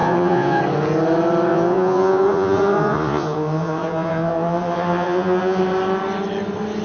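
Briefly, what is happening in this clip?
Race car engines, among them a Peugeot 208 touring car, accelerating hard past the track, each engine rising in pitch through the gears and dropping back at the shifts, several cars overlapping.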